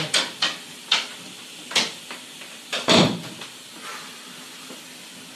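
A run of sharp knocks and bangs, about seven in quick succession, the loudest a heavy thump about three seconds in.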